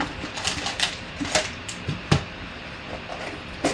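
A white cardboard mailer box being opened and handled by hand: light scraping of the flaps and inner box, with scattered small clicks and taps, the sharpest a little past two seconds and just before the end.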